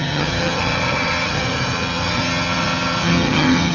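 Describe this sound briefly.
Motocross bike engine held at high revs, a steady buzzing note.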